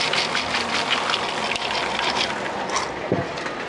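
Damp chickpeas pouring from a steel bowl into a large iron kadai of hot salt, with a dense, steady crackle of many small clicks as they land and heat.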